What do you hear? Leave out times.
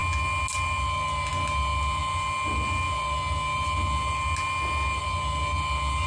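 A few small, sharp clicks of metal tweezers against the iPhone's frame and internal parts.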